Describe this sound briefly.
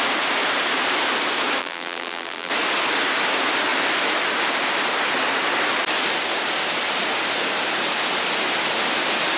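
Mountain stream rushing down rock cascades and a waterfall into a pool: a steady, unbroken rush of white water.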